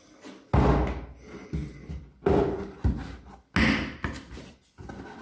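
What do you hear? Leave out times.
A cardboard box being handled and set down on a hard surface.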